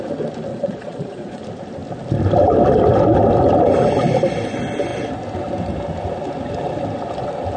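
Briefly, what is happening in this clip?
Underwater recording.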